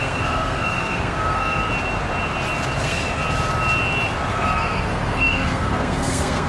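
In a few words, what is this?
reversing alarm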